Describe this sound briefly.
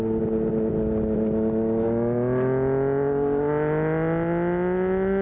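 Yamaha MT-09's inline three-cylinder engine through a Yoshimura R55 slip-on exhaust, heard from the rider's seat while cruising at a fairly steady engine speed with small throttle changes.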